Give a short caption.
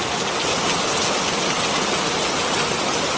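Steady rain falling: an even hiss with faint tiny ticks of individual drops, unchanging throughout.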